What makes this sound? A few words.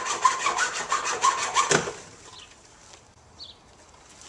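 hacksaw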